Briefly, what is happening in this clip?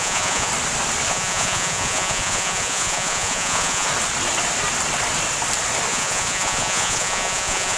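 Light rain falling: a steady, even hiss.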